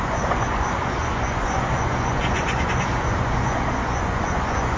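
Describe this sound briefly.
Crickets chirping in a fast, even, continuous pulse over a steady low rumble of distant highway traffic, with a few short high chirps here and there.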